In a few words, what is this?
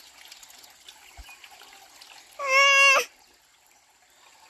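pouring water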